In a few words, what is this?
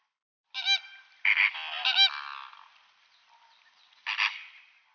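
animal call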